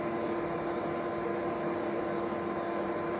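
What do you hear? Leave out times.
Steady background hum with a faint hiss, holding two constant tones and no separate sounds.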